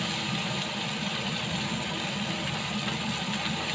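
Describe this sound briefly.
Lamb chops sizzling in a ridged grill pan, with a steady low hum underneath and a couple of light clicks as tongs turn the meat.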